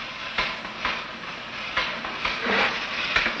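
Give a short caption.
Loud mechanical clattering and clicking from a fright device with moving mechanical parts, built to scare an infant monkey, over a steady hiss.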